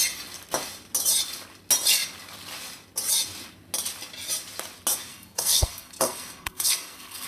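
A flat metal spatula scrapes and tosses dry whole spices (dried red chillies, bay leaves, cinnamon) around a metal kadai while they roast, in quick strokes about one and a half a second. A short beep sounds near the end.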